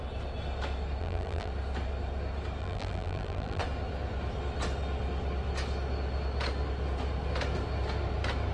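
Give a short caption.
EMD GT42 diesel-electric locomotive drawing a passenger train out of the station toward the listener, its engine a steady low rumble.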